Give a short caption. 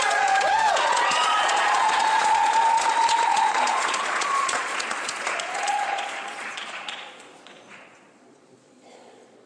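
Audience applauding and cheering, with high-pitched whoops over the clapping.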